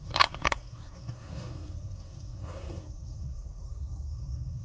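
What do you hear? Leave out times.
Two suppressed rifle shots from a Tikka T3x bolt-action rifle chambered in 7 PRC-W and fitted with a Dead Air Nomad LTi suppressor.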